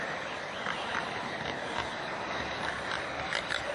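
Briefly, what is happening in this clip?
HO-scale model train running on its track, heard from a camera riding on the train.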